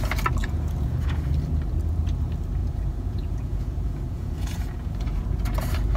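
Soft chewing of tacos with a few brief crackles and a sip through a drinking straw, over a steady low hum inside a car.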